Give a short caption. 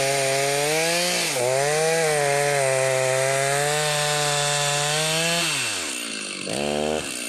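Stihl 029 Super two-stroke chainsaw running at low speed.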